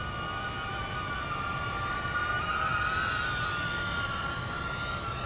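EMAX Tinyhawk III micro whoop drone's brushless motors and propellers whining steadily in flight as it comes down to land on a low battery. The pitch rises a little about halfway through, then eases.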